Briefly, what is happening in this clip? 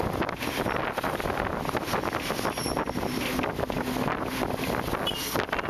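Wind buffeting the microphone over the steady road and engine noise of a moving vehicle.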